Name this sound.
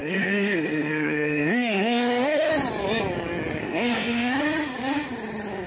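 RC nitro engine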